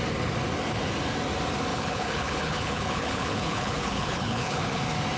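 Cooling fans of a running desktop computer and its power supply: a steady whirr with a faint constant whine.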